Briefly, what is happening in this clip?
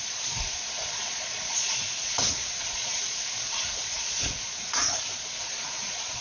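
Metal ladle and spatula scraping and clanking against a steel wok while stir-frying sliced pork, over a steady sizzle.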